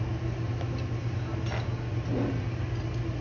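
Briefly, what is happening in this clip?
Scattered metal clicks and clinks of a pin spanner wrench and flange nut as a grinding wheel is fitted and tightened on an air vertical grinder's spindle.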